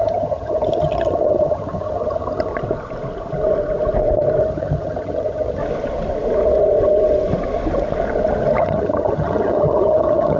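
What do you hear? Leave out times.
Muffled water sound from a camera held underwater in shallow sea.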